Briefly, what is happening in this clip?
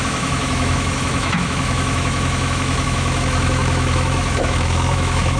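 Steady engine idling drone.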